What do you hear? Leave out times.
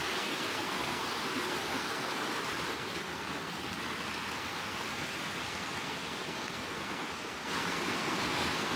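Rushing river water, a loud steady hiss that shifts slightly in level a few times.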